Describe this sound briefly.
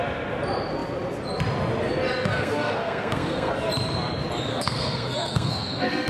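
Live basketball play on a hardwood court in a large, echoing gym.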